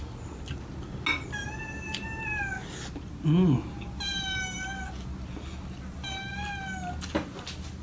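A cat meowing repeatedly: four drawn-out meows about two seconds apart, the first right at the start. A sharp click comes about one and a half seconds in and a short low hum about three and a half seconds in.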